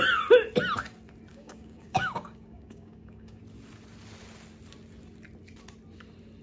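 Two short bursts of wordless vocal sound from a young woman, about two seconds apart, followed by a few faint clicks.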